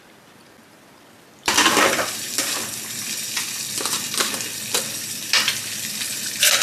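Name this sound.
cooking pot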